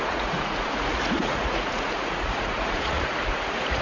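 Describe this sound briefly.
Steady rush of a creek's shallow riffle water flowing, with a few faint low rumbles underneath.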